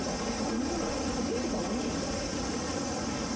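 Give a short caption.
A steady high-pitched chorus of insects shrilling, with faint murmuring human voices underneath.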